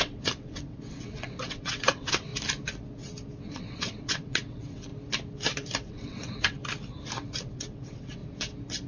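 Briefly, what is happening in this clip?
A deck of oracle cards being shuffled by hand: the cards clack and flick against each other in quick, irregular clicks throughout.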